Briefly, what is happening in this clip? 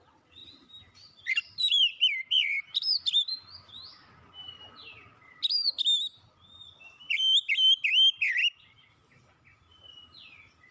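Oriental magpie-robin singing loud, rapid phrases of varied whistles and chirps.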